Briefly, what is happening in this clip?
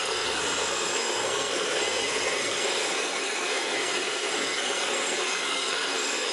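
Loftek cordless handheld car vacuum running steadily with its brush attachment over carpet, sucking up cracker crumbs and grass bits.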